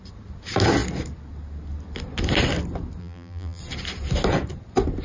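A roll of tape being handled and strips of it pressed down onto a cardstock spine by hand: scattered soft taps and rubs, with a sharper tick about a second in and another at about two and a half seconds.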